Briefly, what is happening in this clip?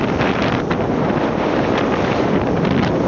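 Wind rushing over the microphone of a skier-carried 360 camera during a downhill ski run, mixed with the hiss of skis sliding on snow.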